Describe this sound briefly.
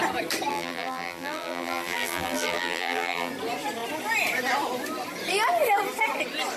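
Indistinct chatter of several people talking at once.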